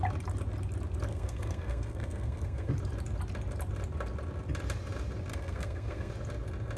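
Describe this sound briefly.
A thin stream of tap water trickles into a stainless steel kitchen sink while a cat laps from it, with scattered small drips and ticks.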